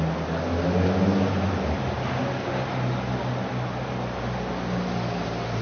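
A large vehicle engine runs steadily, its low hum shifting pitch about one and a half seconds in, over the continuous noise of a wet city street.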